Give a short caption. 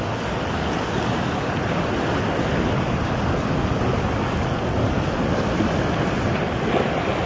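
Rough sea surf breaking and washing over a rocky shore in a steady rush, with wind buffeting the microphone.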